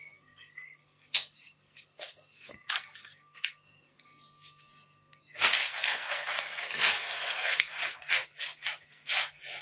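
Clear plastic bag crinkling and rustling in a toddler's hands, starting about five and a half seconds in; before that only a few faint ticks and rustles.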